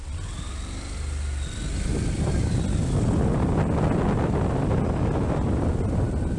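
Motorcycle riding through city traffic, with rumbling and wind rushing on the microphone that grows louder from about two seconds in as it draws alongside a bus. An emergency-vehicle siren wails in the background, its pitch slowly rising and falling.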